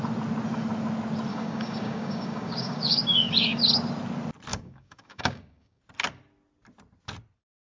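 Outdoor ambience with a steady low hum, and birds chirping about two and a half to three and a half seconds in. The background then cuts out, and about five sharp clicks and knocks follow over some three seconds as a key works a deadbolt lock and the front door is unlatched and opened.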